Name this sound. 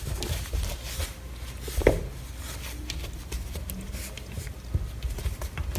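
dog paws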